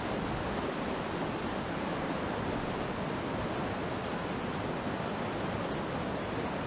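Whitewater rapids rushing steadily around a kayak, an even hiss of churning water with no single splash standing out.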